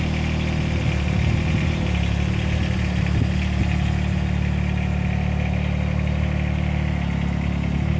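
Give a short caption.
Small Kubota diesel engine of a GroundHog KH20D mini excavator running steadily under hydraulic load while the machine tracks and moves its arm.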